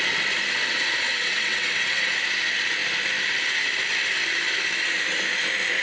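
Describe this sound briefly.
Bench-mounted circular saw running with a steady high whine, ripping thin strips of wood as they are pushed through the blade.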